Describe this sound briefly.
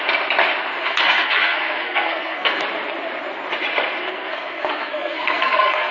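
Ice hockey game sound in an arena: skates scraping across the ice, with a few sharp clacks of sticks and puck and faint voices echoing in the hall.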